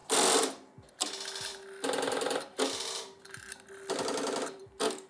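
2000-type two-motion (Strowger) telephone-exchange selectors stepping after a dialled 6: several quick bursts of rapid mechanical clattering as the wipers step up to the dialled level and then across the bank contacts. A faint steady tone runs underneath from about a second in.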